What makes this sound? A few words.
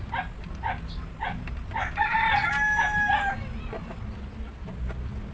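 rooster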